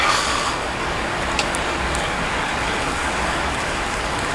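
Hot tea pouring from a kettle into a stainless steel cup, a steady splashing stream of liquid, with a few light crackles from the wood fire beneath.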